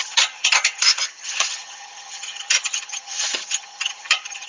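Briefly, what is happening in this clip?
Hand tools clinking and clicking against the transfer case's front output flange and its nut, in an irregular run of small sharp metallic taps.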